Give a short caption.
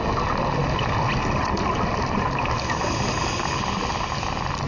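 Scuba diver breathing on a regulator underwater.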